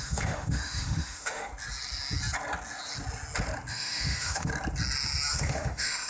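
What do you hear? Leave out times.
A small battery-powered DC motor drives a crank linkage that swings a toy boat swing built of wooden rulers.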